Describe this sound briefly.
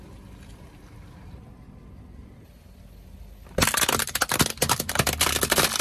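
A car tyre rolling over and crushing plastic toys and other objects on asphalt.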